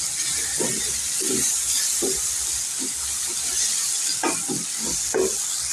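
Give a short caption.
Chopped tomatoes, onions and powdered spices frying in oil in a stainless steel pan, sizzling, while a wooden spoon stirs and scrapes through them with scattered knocks against the pan.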